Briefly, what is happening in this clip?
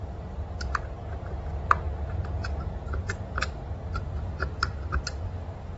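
A dozen or so faint, irregularly spaced metallic clicks of a dimple pick working the pins of a Mul-T-Lock Classic pin-in-pin cylinder under tension.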